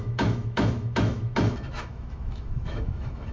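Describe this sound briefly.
Hand work on a metal miter saw stand.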